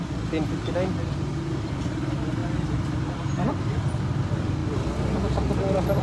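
Steady low hum of an idling engine, with faint voices talking in the background.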